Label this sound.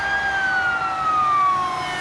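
siren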